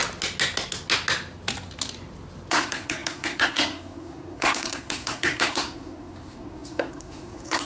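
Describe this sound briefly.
Hands handling a clear plastic zip pouch of pens and markers.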